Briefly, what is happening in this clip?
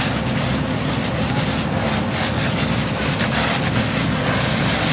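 On-scene sound at a large house fire: a loud steady rush with a constant engine-like drone, typical of fire-engine pumps running beside the blaze.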